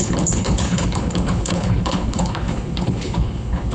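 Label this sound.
lathe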